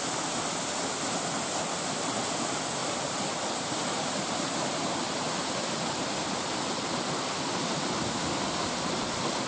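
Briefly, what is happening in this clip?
Man-made irrigation waterfall pouring down a rock face onto boulders: a steady, loud rush of falling water with a strong hiss of spray.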